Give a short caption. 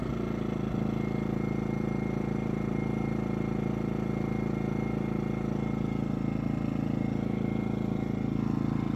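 Predator 2000 inverter generator's small single-cylinder engine running under a heavy load from a plugged-in space heater.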